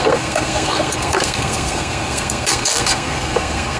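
Handling noise from gloved hands working on the engine's fuel pump and lines: scattered sharp clicks and light knocks, with a brief scraping rustle about two and three-quarter seconds in, over a steady low hum.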